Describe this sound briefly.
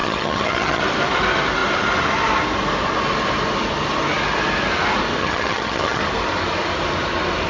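Ameribot 720 robot vacuum cleaner running as it sweeps up spilled powder on a hard wooden surface: a steady whirr of its suction fan and brushes, with a faint whine that wavers in pitch now and then.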